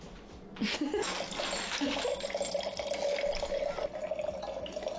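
Liquid poured from a ball-shaped BuzzBallz bottle into a glass, a steady pouring stream that starts about a second in, with a ringing tone running through it.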